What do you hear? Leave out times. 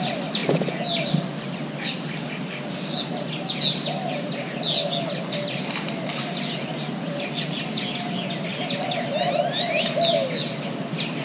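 A chorus of wild birds calling: many short high chirps and whistles over a steady, lower, wavering run of calls.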